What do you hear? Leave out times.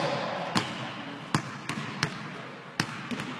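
A basketball bouncing on a hardwood gym floor, a run of sharp, repeated bounces during play, with players' voices calling out between them.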